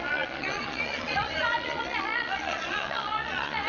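Many voices talking over one another in a gym: the indistinct chatter of spectators around a wrestling mat.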